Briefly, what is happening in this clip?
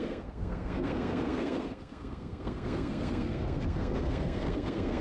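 Wind rushing over the camera's microphone while skiing fast downhill, mixed with skis scraping over hard-packed piste snow. The noise drops away briefly several times, between turns.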